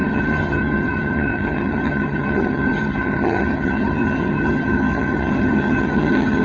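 Union Pacific rock train's freight cars rolling past a grade crossing, a continuous rumble and rattle of wheels on the rails with a steady high tone running through it.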